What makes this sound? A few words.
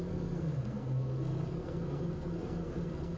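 bus engine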